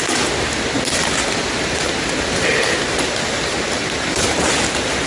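Plant stems and twigs being snapped and pulled by hand in undergrowth: a few sharp cracks, the loudest two of them close together near the end, with leaves rustling between them.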